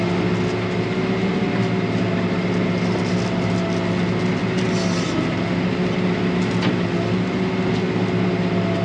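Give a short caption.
John Deere tractor's engine running steadily, heard from inside the cab, with a thin steady whine above the drone and only slight changes in engine speed.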